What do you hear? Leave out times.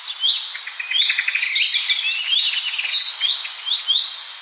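Songbirds singing.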